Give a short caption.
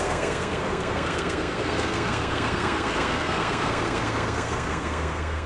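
Farm tractors, among them a New Holland T7.200, driving past one after another, their diesel engines running with a steady low drone that swells as each one comes close and fades as it moves off.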